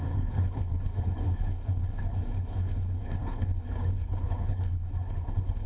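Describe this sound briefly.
Steady low rumble of wind and road noise on a bicycle-mounted GoPro HERO camera while the bike is ridden along a street.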